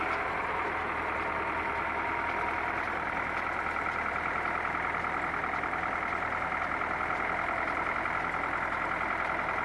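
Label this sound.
diesel engine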